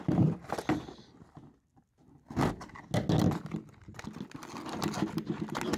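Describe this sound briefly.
A cardboard LEGO VIDIYO minifigure box being handled and torn open by hand.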